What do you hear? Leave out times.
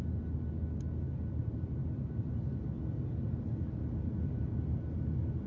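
Cabin noise of a Boeing 737-800 climbing out just after take-off: its CFM56-7B turbofan engines at climb thrust and the rush of air, heard from a window seat over the wing as a steady deep rumble with a few faint high whines above it.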